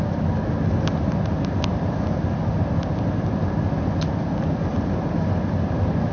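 Steady low engine and road rumble heard inside a moving vehicle's cab, with a few faint clicks or rattles in the first half.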